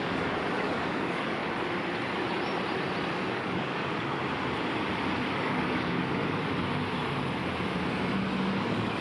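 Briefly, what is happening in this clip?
Diesel engines of fire engines and an emergency ambulance driving past one after another in a slow column, a steady engine hum mixed with road traffic noise.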